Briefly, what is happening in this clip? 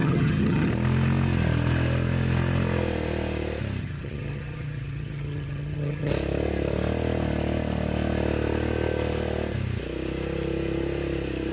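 Yamaha Grizzly ATV engine revving up and down as it pushes through deep muddy water.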